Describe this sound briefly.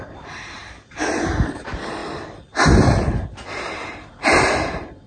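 A person breathing hard.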